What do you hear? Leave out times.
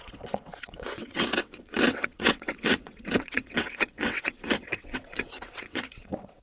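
Close-miked mukbang eating sounds: wet chewing and crunching of grilled chicken, in quick dense clicks.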